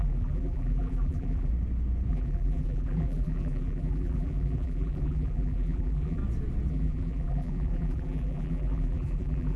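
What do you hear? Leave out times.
Steady low rumble of an EMU3000 electric multiple unit running at speed, heard from inside the passenger cabin.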